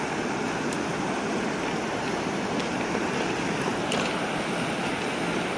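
Swollen river in flood rushing and churning around a brick bridge pier: a steady rush of fast-flowing water. A single short click about three and a half seconds in.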